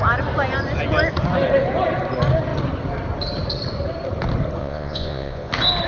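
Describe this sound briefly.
Indoor volleyball rally on a hardwood gym floor: sharp ball hits and sneaker squeaks over the chatter and calls of players and spectators echoing in the hall.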